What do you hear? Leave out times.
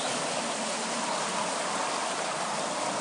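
Steady rush of running water.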